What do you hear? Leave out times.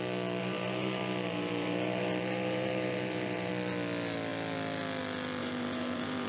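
Turbocharged Light Limited pulling tractor.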